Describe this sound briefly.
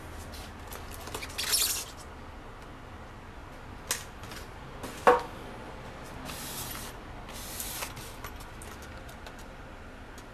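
Unpacking a diecast model from its styrofoam packaging: foam and plastic wrapping rustle and creak in short bursts, with a few sharp clicks and knocks as pieces are handled and set down on the wooden tabletop.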